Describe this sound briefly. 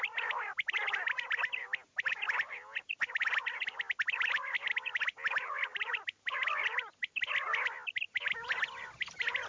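Recorded common quail calls, of the kind played to lure quail: dense, rapid calling with no break.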